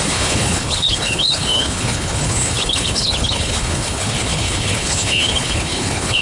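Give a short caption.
Small birds chirping and calling over a steady outdoor hiss.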